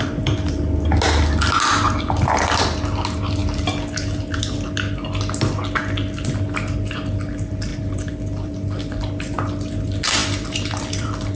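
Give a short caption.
Miniature dachshunds chewing raw chicken on the bone: irregular wet chewing and crunching of bone, with a few louder knocks, over a faint steady hum.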